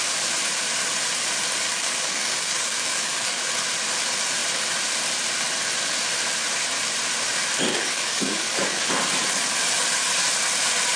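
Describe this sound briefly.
Chicken, jalapeño and ginger stir-fry sizzling in a nonstick frying pan: a steady hiss.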